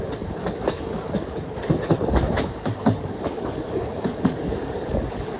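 Passenger train running at speed, heard from on board: a steady rumble and rush with an irregular clatter of the coach wheels over the rail joints.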